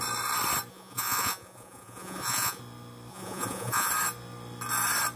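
Electric chain grinder's motor humming steadily while a pumice stone is pressed against the spinning grinding wheel in five short strokes, each a harsh scraping hiss, about one a second. The stone is cleaning built-up grit off the wheel and keeping its edge round.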